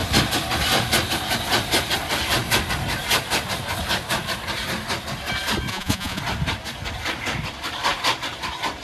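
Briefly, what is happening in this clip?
Steam whistle of a 2-8-0 Consolidation steam locomotive, Nevada Northern No. 93: one long blast.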